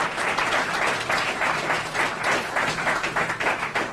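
Small audience applauding, a dense patter of hand claps that stops near the end.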